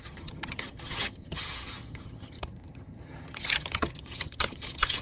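Paper rustling and crinkling as the pages and paper inserts of a handmade junk journal are turned and handled. There are a couple of soft swishes about a second in, then a busier run of crackles in the last second and a half.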